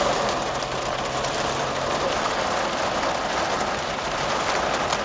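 Heavy rain and road traffic: a steady hiss of rain with a low, steady vehicle engine hum underneath.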